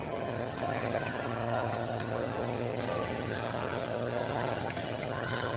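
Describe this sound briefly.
Badminton rackets striking a shuttlecock during rallies, sharp clicks at irregular intervals, over a chatter of voices and a steady low hum in a large hall.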